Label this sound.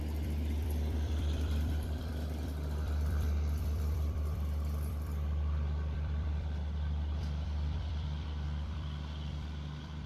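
train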